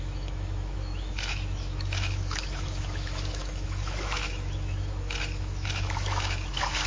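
Water splashing and sloshing in a shallow river as a large crocodile moves and lunges up out of the water toward meat held over it, in irregular bursts that come thickest near the end. A steady low hum runs underneath.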